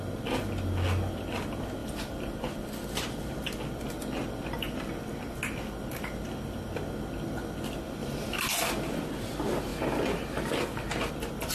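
Person chewing a crunchy tortilla chip loaded with guacamole: faint, irregular crunches, with one louder crunch about eight and a half seconds in.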